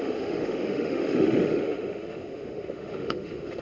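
Small waves lapping and washing along a sandy river shore, a steady wash that swells a little before the middle and eases after that, with a couple of faint clicks near the end.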